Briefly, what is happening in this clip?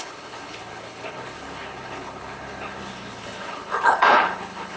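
A man drinking a thick blended shake in one go.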